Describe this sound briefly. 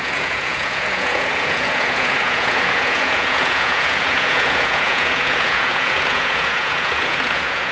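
Hornby OO gauge Class 390 Pendolino model train running along the track.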